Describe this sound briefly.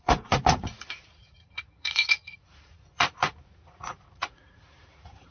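Airsoft rifle receiver and small parts being set down and knocked on a tabletop.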